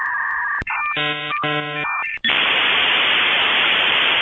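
Dial-up modem connection sound. A steady high tone breaks off about a second in, two short blocks of stacked beeping tones follow, and then a loud hiss of static cuts off suddenly at the end. It signals a slow, failing internet connection.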